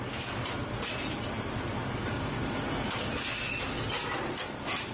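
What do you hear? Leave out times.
Electric motor-driven rotary disc shear running with a steady hum while its discs trim the edge of a pressed sheet-steel fuel-tank half, with irregular metallic clicks and rattles from the sheet steel as it is fed and turned.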